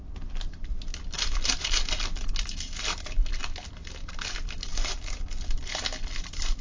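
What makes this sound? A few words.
foil wrapper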